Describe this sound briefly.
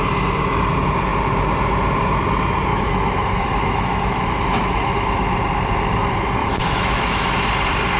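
A vehicle engine idling steadily.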